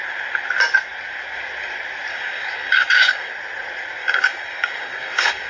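Metal lids clicking and scraping against glass jars as they are fitted and closed: a handful of sharp clicks, some in quick pairs, over a steady hiss.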